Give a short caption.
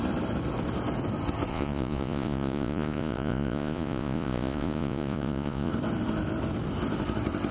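Dirt bike engine running at low, steady revs, ridden slowly and gently on a flat front tire.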